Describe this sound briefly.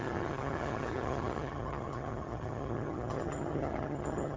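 Stockholm metro train running, heard from inside the passenger car: a steady rumble of wheels on the rails.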